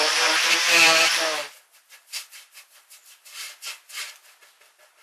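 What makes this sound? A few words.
electric sander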